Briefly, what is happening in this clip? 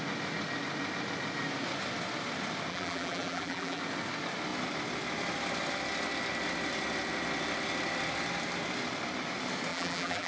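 Truck engine running steadily to power the truck-mounted crane as it lifts a timber roof truss.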